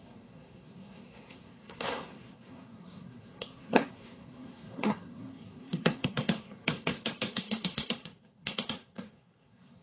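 Sharp clicks and taps from woodworking hand work: a few single knocks, then quick runs of clicks at about nine a second, and a short last cluster near the end.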